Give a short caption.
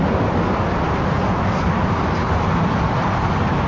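Airliner jet engines heard across an airfield: a steady rumble and hiss with a faint whine on top, without any clear build-up or peak.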